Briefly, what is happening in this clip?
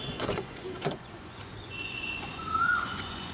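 Birds calling outdoors.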